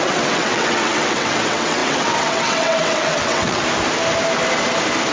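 Steady background hiss in a church during a pause in the priest's speech, with faint, indistinct voices in the middle of the stretch.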